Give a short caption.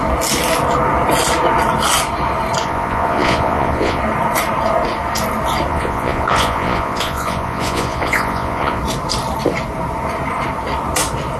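Biting into a crunchy hard-shell taco.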